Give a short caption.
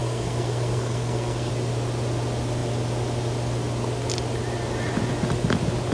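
A steady low hum.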